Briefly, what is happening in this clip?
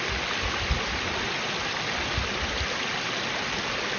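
Creek water spilling over a low rock ledge in a small cascade: a steady, even rushing and trickling. Low rumbles come and go several times over it.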